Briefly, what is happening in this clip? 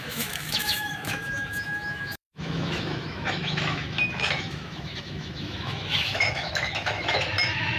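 Goat bleating.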